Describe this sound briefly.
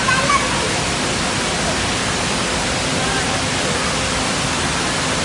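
Water fountain jets spraying and splashing steadily into the basin: a dense, even rush of falling water, with a faint steady hum underneath.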